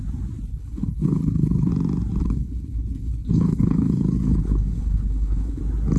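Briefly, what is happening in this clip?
Domestic cat purring close to the microphone.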